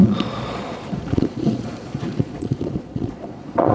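Scattered footsteps, shuffling and light knocks of people moving about a room, with one loud thump near the end.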